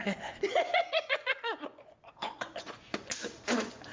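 Laughter in a quick run of short repeated bursts, giggling and snickering. In the second half it gives way to a few scattered clicks and rustles.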